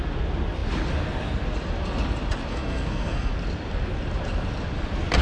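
Steady background noise of a large exhibition hall: a low rumble and hiss, with a few faint ticks and one brief louder sound near the end.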